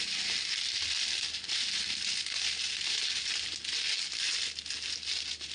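Bubble wrap and packing paper crinkling and rustling as hands lift a wrapped vacuum tube out of a shipping box: a continuous run of irregular crackles.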